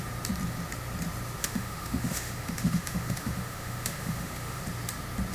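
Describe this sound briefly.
Typing on a computer keyboard: a run of irregular key taps over a steady low hum.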